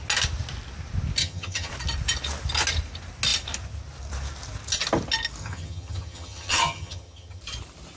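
Irregular metallic clinks and knocks from the steel rod and cross-bar handle of a hand-worked soil-sounding rig, with one louder knock near the end.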